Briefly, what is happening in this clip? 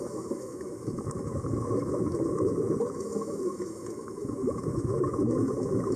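Underwater sound heard through a dive camera's housing.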